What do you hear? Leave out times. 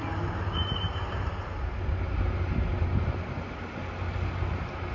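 Steady low rumble of a yacht under way.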